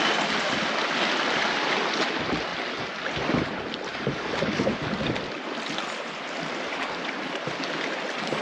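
Water rushing and splashing along the hull of a small fishing boat under way, with wind on the microphone. A few light knocks and splashes come in the middle.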